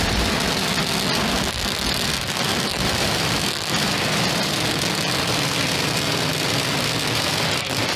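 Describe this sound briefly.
Starship SN8's three Raptor rocket engines running at full burn during ascent: a steady deep roar with constant crackling.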